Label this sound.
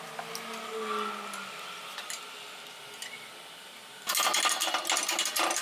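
metal clinking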